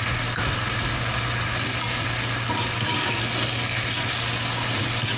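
Liver sizzling steadily in hot oil in a cast-iron pan while a metal spoon stirs it, scraping and clicking against the pan now and then.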